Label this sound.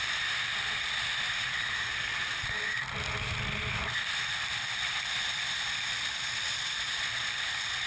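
wind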